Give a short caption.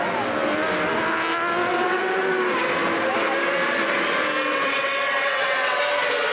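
A pack of 600 cc supersport racing motorcycles running at high revs. Their engine notes overlap, rising and falling continuously as they accelerate and shift gears around the circuit.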